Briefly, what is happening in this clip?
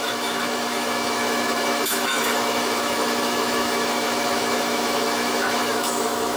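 AC TIG welding arc on aluminum: a steady, harsh electrical buzz as the runners are welded to the base plate. The pitch and tone of the buzz shift abruptly several times.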